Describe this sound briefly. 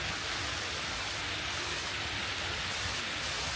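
Water running down a stepped cascade fountain (a water staircase): a steady, even splashing rush with no break.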